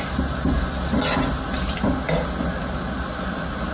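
A wooden spatula stirring shrimp in a frying pan, giving a few faint clicks and scrapes against the pan, the clearest about a second in and again just after two seconds, over a low steady hum.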